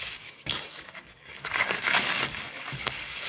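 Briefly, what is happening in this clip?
Shoji paper torn by hand on a wooden shoji lattice frame.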